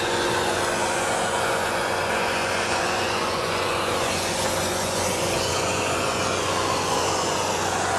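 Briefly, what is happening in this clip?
Spray foam gun hissing steadily as open-cell foam is sprayed into wall cavities, with a steady machine hum underneath.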